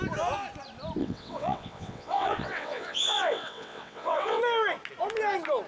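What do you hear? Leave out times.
Several voices shouting across an open football pitch: short calls from players and coaches, one after another, the words not clear.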